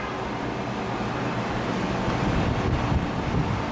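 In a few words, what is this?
subway train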